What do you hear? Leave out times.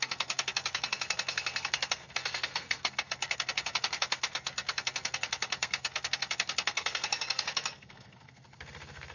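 Homemade hydraulic post-driving hammer pounding a steel fence post with rapid, even blows, over a D15 single-cylinder diesel engine running.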